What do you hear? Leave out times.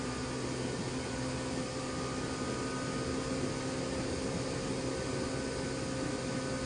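Running sound of a Meitetsu 6000-series first-batch train with resistance control: a steady traction-motor hum that rises slowly in pitch as the train gathers speed.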